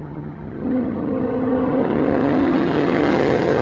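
Ford Mustang GT's 5.0 V8 through a Borla ATAK cat-back exhaust, accelerating hard: the exhaust note climbs steadily in pitch from about a second in. Near the end there is a rush of noise as the car passes close by.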